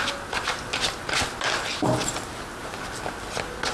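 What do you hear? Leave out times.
A tarot deck being shuffled by hand, with cards drawn and laid down on a cloth-covered table.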